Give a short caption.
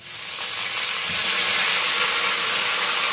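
Spices and fried onions sizzling in hot oil in an aluminium pot, with a steel spoon clinking and scraping against the pot as the masala is stirred.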